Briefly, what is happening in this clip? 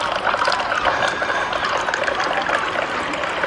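Moroccan mint tea poured in a thin stream from a metal teapot held high into a small tea glass: a steady trickling pour.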